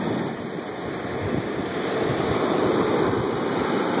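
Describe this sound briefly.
Ocean surf breaking on a sandy beach.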